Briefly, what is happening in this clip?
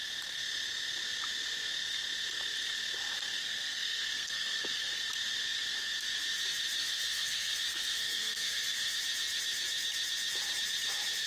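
Steady high-pitched chorus of calling insects that holds the same two high pitches without a break.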